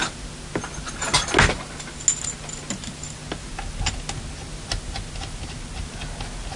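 Test leads and metal crocodile clips being handled and clipped on, giving light metallic jangling and scattered clicks, with one sharp click just under one and a half seconds in.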